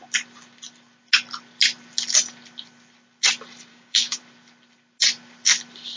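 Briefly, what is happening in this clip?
Close-miked mouth sounds of eating crawfish and shrimp by hand.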